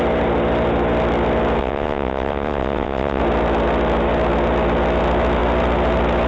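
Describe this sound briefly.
Paramotor engine and propeller running steadily at cruising power in flight, very loud and close, with an even pitch that does not change.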